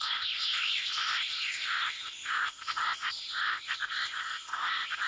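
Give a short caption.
A dense chorus of frogs croaking.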